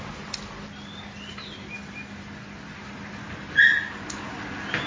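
Dog nail clippers snapping shut with a sharp click about half a second in, with faint high bird chirps. About four seconds in the dog gives one short, loud high whine, and a few more small clicks follow near the end.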